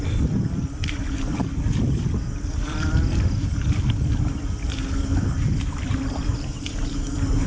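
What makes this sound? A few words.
frog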